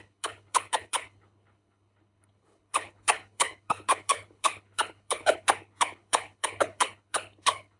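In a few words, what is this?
lorikeet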